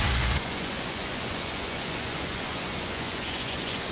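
Low steady hum of a Cessna 172's four-cylinder engine, heard through the cockpit audio feed, cuts off abruptly about half a second in. After that only a faint steady hiss of the audio line remains.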